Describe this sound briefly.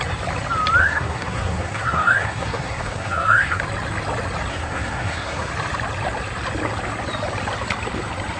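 Shallow stream running over stones, a steady trickling wash.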